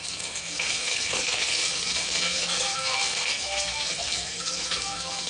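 Curry leaves and mustard seeds sizzling in hot oil in a pressure cooker, a steady sizzle with fine crackles as the tempering fries.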